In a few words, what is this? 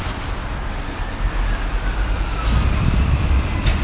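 diesel locomotive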